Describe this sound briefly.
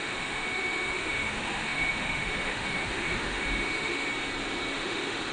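Tacklife S10 Pro robot vacuum running on a hard floor in mopping mode: a steady whir from its suction fan with a thin, high, constant whine.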